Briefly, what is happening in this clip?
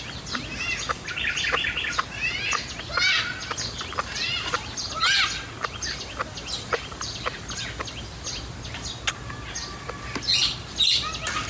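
Birds chirping in several bursts of rapid, repeated high calls.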